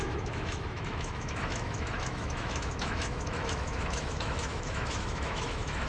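Semi-trailer landing gear being cranked by hand, its crank and gearbox clicking in a regular rhythm, a few clicks a second, over the steady low rumble of the truck's engine running.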